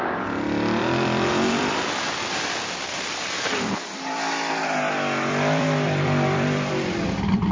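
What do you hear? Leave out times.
Drag-racing pickup trucks accelerating hard down the strip, the engine sound rising in pitch as they pull away. After a cut, a square-body Chevrolet Silverado's engine idles loudly and is briefly revved a few times.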